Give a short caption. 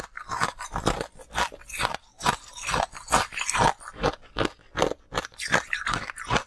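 Person biting and chewing a slab of green-powder-coated ice, a dense run of sharp crunches and cracks with short pauses between mouthfuls.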